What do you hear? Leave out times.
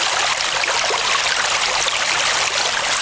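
Steady, unbroken rushing noise like a running stream, even in level, with its weight in the upper range and little low end: the masking sound of a subliminal audio track.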